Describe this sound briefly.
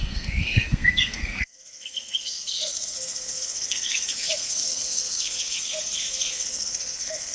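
Outdoor insect and bird ambience.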